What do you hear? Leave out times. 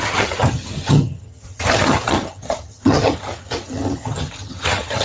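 Rustling and crinkling of a FedEx shipping envelope being handled and pulled open by hand, in irregular bursts.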